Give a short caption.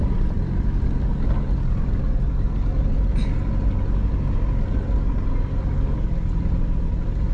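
Steady low engine and road rumble heard from inside an SUV's cabin as it drives along a rough dirt track, with a couple of faint clicks.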